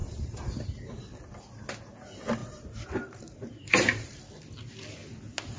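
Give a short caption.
Scattered faint knocks, scrapes and rustles of hands settling a kaffir lime's root ball into a white plastic plant pot.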